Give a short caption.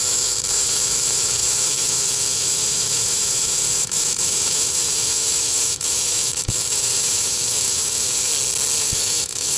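MIG welding arc burning steadily as the torch lays a continuous bead on steel plate with the wire feeding.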